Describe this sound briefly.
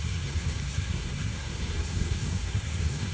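Wood fire burning in a stove: a steady hiss over a low rumble, with a few faint crackles.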